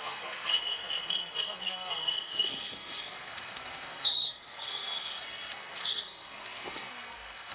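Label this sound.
vehicle horn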